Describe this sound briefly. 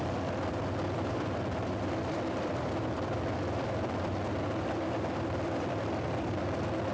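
512 cubic inch big block Mopar V8 running on an engine run stand through open headers with no mufflers, in its first run after the build, steady and loud.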